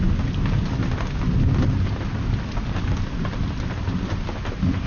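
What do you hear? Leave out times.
Steady rain falling, with many individual drops ticking.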